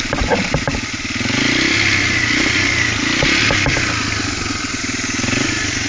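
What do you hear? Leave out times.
Dirt bike engine running while riding, its revs rising and falling, with many sharp clicks and knocks throughout.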